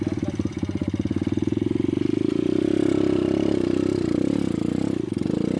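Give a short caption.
Dirt bike engine running under load on a trail ride, the revs rising and falling with the throttle and easing off briefly a few times.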